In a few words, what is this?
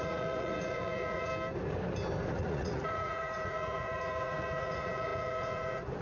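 bell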